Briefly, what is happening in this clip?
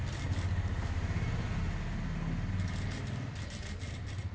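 Industrial lockstitch sewing machine running steadily, stitching through fabric with a fast, even needle rhythm over the motor's low hum.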